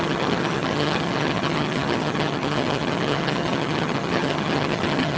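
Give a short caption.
Heavy rain drumming steadily on the roof of a car, heard from inside the cabin.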